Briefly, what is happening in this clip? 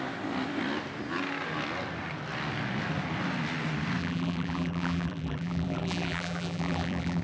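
Racing quad bikes' engines revving hard around a dirt track, the pitch climbing and dropping as the riders accelerate, shift and back off. The sound changes abruptly several times.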